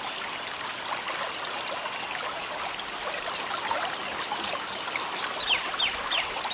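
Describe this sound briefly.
River water trickling and babbling steadily at the bank, with faint high chirps and short runs of rapid ticking now and then.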